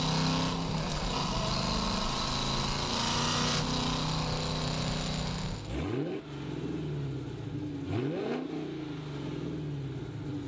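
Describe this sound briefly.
Supercharged 6.2-litre Hemi V8 of a Dodge Challenger Hellcat with headers and its exhaust cutouts open: a steady loud run at constant engine speed.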